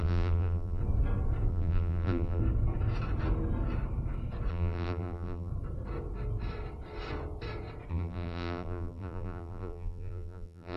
Oscar's Loop, Bentonville, Arkansas, USA - Coler Fence
Recording from 2 contact mics attached to wire fence just off Oscar's Loop Trail in Coler Mountain Bike Preserve.